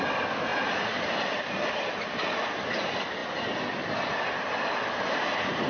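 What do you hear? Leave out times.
Diesel-hauled container freight train passing close by at speed.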